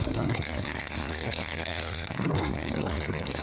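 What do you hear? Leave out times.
Wind buffeting the microphone over the steady low hum and road noise of a moving vehicle.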